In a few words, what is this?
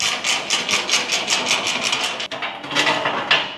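knocking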